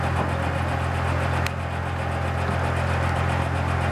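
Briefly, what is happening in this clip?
Diesel engine driving an old circular sawmill, running steadily at a low, even drone, with a few sharp clicks and knocks from the mill over it.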